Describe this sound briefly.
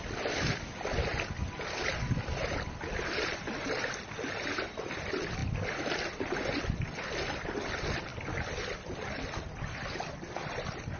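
A person wading through knee-deep floodwater.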